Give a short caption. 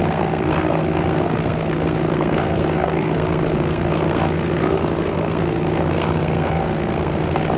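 An engine idling steadily with a constant low hum.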